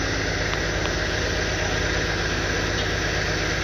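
Heavy diesel tow truck's engine idling steadily, a low even rumble with a constant hiss of noise over it.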